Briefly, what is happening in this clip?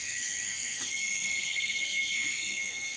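LEGO Technic 43362 light 9V mini-motor running with a high-pitched screech, a fault it has recently developed.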